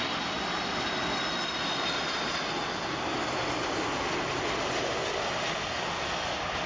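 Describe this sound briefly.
Boeing 747-400's four General Electric CF6-80C2 turbofan engines heard as the airliner lands.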